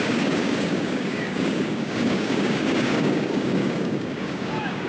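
Wind buffeting the microphone: a rushing noise that swells about two to three seconds in, with a few faint short calls over it.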